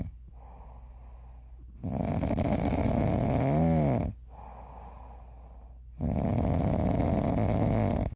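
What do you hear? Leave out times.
Small short-haired dog snoring loudly in its sleep.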